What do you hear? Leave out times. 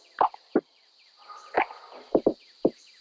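About a dozen irregular light clinks and knocks of glassware, an amber bottle, a kitchen scale and a plastic mooncake press being handled and set down on a countertop, a few ringing briefly, over a faint steady hiss.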